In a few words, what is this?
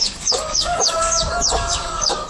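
chick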